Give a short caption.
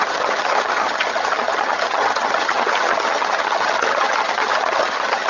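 Rain falling on a tent: a steady hiss of rain on the fabric, dotted with many small sharp drop hits and now and then a louder one.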